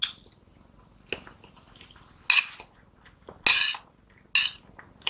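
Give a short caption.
A metal spoon clinking and scraping against a ceramic bowl while rice is scooped up: a string of short, sharp clinks.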